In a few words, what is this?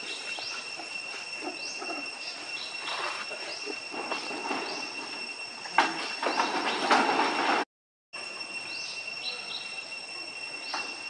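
insects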